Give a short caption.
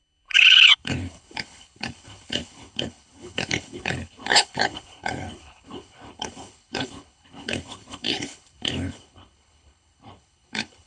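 An animal grunting.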